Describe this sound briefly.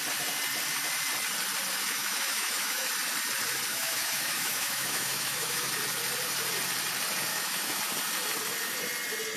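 Horizontal band sawmill running.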